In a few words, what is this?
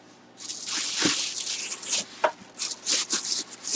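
packaging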